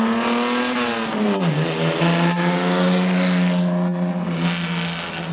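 Engine of a 1934 Riley MPH, a small straight-six, running hard under acceleration. Its note climbs, drops sharply about one and a half seconds in, then holds steady.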